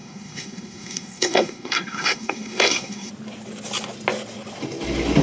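A few light clicks and scrapes of a mechanical pencil and craft knife handling a small basswood carving over a paper pattern, with one sharp tap about two and a half seconds in.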